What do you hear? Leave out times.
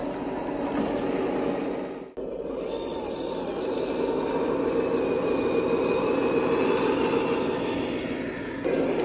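Simulated big-rig diesel engine sound from a GT Power multi-function sound unit in a Tamiya King Hauler RC truck, running steadily as the truck drives.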